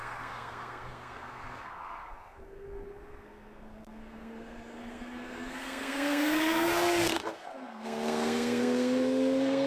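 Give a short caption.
BMW G20 M340i's turbocharged 3.0-litre inline-six, breathing through a free-flow downpipe and Valvetronic Designs exhaust, accelerating hard.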